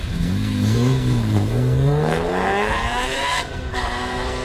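Car engine and exhaust under brisk acceleration from almost a standstill, with the newly fitted exhaust cutout valve open. The pitch climbs through the gears, dipping briefly at a shift about one and a half seconds in, rising long and high, then dropping sharply at the next shift near the end.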